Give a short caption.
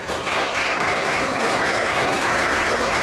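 Audience applauding.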